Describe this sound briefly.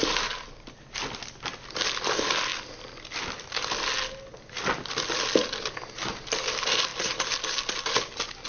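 Plastic zip-top bag and disposable plastic glove crinkling in irregular bursts while chopped green onions are scooped by hand from a stainless steel bowl into the bag, with a few light knocks against the bowl.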